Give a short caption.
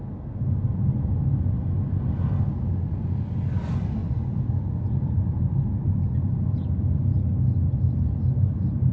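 Car on the move.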